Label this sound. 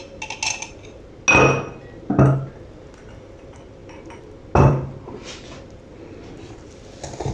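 mixing bowl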